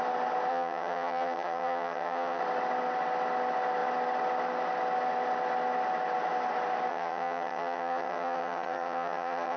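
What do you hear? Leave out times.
Mercedes-Benz O530 Citaro city bus driving at a steady speed, heard from inside the passenger cabin. The engine and drivetrain make a steady drone with two held tones and a faint regular pulsing beneath.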